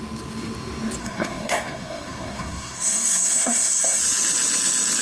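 Two sharp clicks of connector plugs being pushed in, then about three seconds in a small fischertechnik electric motor starts running with a steady high-pitched whir. It runs normally when fed straight from a power controller, which points the fault at its wiring.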